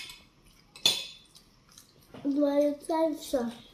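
Tableware clinking at a meal table: two sharp clinks about a second apart, each with a short ring, followed by a child talking softly.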